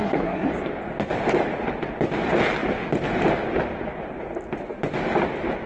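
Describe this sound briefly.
Fireworks going off in a dense, unbroken barrage of bangs and crackles.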